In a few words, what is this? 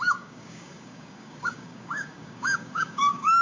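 puppy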